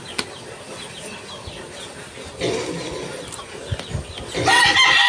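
A rooster crows once, starting about three-quarters of the way in: one long, loud call that drops in pitch at its tail. A fainter low murmur comes before it.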